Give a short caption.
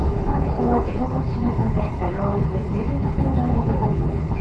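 Electric train running along the Ou Main Line, heard from inside the carriage: a steady rumble of wheels on rail.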